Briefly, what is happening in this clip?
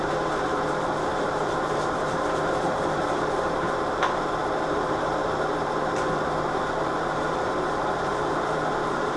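Steady mechanical hum, with a few light clicks and taps as a wall light switch and its cover plate are handled.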